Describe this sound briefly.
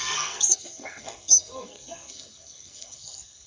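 Cuckoo nestling begging: two short rasping bursts.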